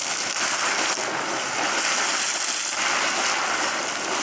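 Super Frying Pan Geyser erupting at close range: a steady rushing hiss of spraying water and steam, swelling slightly about two seconds in.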